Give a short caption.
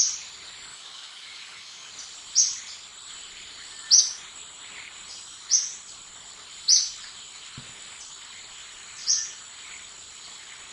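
Outdoor ambience: a steady high insect hum.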